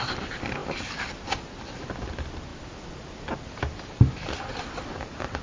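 Pages of a photobook being turned and handled: stiff paper sliding and rustling, with light taps and one short thump about four seconds in.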